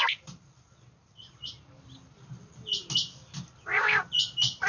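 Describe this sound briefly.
Female common quail calling: short, sharp, high notes repeated in quick runs.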